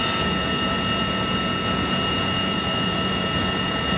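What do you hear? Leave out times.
Cabin noise of a CH-53E Super Stallion heavy-lift helicopter in flight: the steady rumble of its rotors and three turboshaft engines with a high transmission whine over it. The pitch of the whine shifts slightly a few times.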